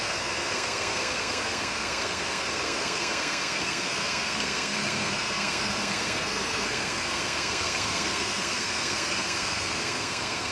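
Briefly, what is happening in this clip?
Boeing 737-800's CFM56-7B turbofan engines running at idle thrust as the jet taxis slowly in to the gate, a steady high whine over an even rush.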